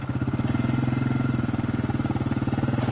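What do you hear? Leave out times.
Yamaha Raptor quad's single-cylinder four-stroke engine idling with a steady, even thumping beat.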